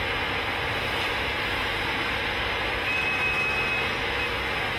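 Steady running noise of a railway track-laying machine, with a thin high whine for about a second near the middle.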